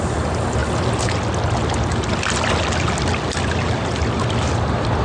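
Shallow water lapping and trickling around someone wading, over a low steady rumble, with a single sharp click just before three and a half seconds in.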